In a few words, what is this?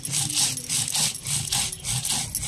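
grinding stone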